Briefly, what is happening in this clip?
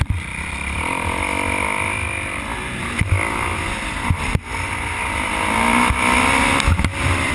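Motocross dirt bike engine revving and shifting through the gears under hard riding, picked up on a helmet camera with wind buffeting and knocks from the rough track.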